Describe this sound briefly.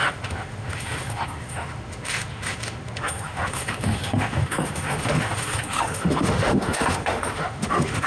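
Pit bull puppies play-wrestling on a wooden deck: panting, with paws scrabbling and bumping on the boards in flurries.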